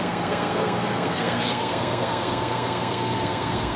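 Steady mechanical hum and rush in a large hangar, with a thin whine that steps slightly higher in pitch about two seconds in.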